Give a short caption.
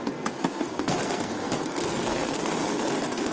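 Fireworks display.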